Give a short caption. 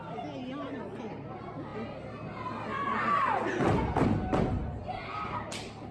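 Audience chatter and shouts.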